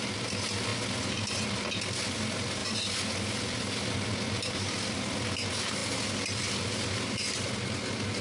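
Metal spatula scraping and knocking against a steel kadai as fried rice is stir-fried in oil, with irregular sharp clicks over a light frying sizzle and a steady low hum.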